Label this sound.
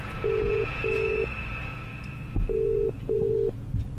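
telephone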